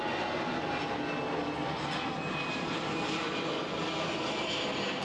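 Loud, steady mechanical drone, a constant hum and hiss like a motor or engine running, with no change in level.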